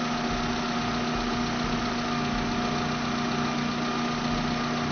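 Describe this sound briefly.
Daihatsu Taruna EFI four-cylinder petrol engine idling steadily, heard close up in the open engine bay, while its idle speed is turned down from about 1100 rpm toward 800 rpm.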